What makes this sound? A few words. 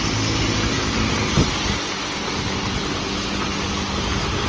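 vehicle engine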